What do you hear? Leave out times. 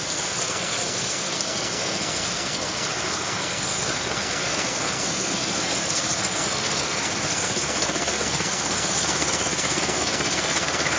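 UH-60J Black Hawk helicopter running on the ground with its main rotor turning: a steady rotor and turbine noise with a high, constant turbine whine, gradually getting louder.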